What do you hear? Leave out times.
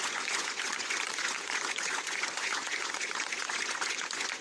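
Applause from the massed ranks of cadets.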